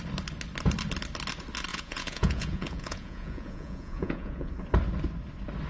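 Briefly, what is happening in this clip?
Fireworks going off.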